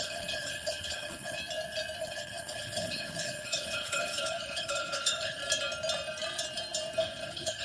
SBG, Ctra. Farreres - Anochecer
Escena a la caída del sol un dia cualquiera de verano junto a la Carretera de les Farreres.